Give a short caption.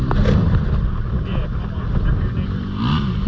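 A vehicle engine idling with a steady low rumble, with indistinct voices and scattered clicks and knocks over it.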